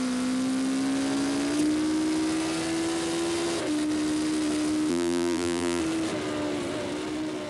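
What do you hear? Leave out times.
Racing motorcycle engine at high speed, heard from an on-board camera. It holds a high, steady note that climbs slowly, with a few short dips and steps in pitch, over a rush of noise.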